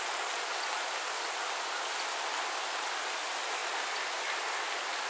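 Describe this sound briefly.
Steady rain falling on a lake, an even hiss of drops on water.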